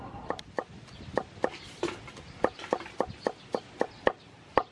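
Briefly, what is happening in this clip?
Kitchen knife chopping green onions and garlic on a thick wooden cutting board.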